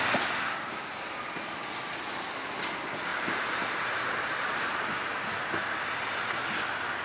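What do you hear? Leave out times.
SM42 diesel shunting locomotive running as it passes close by.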